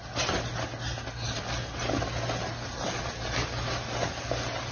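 A spoon stirring and scraping in a pot of coarse rice rava cooking in thin coconut milk, a run of irregular soft scrapes and taps over a low steady hum.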